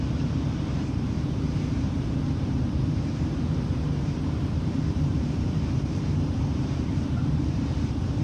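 Steady low rumble of wind on the microphone, with a faint hiss above it and no breaks.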